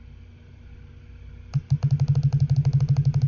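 A computer mouse making a fast, even run of clicks, about a dozen a second, that starts halfway through and lasts about two seconds, over a faint steady hum. The clicks come as a Soft Edges size value is stepped up.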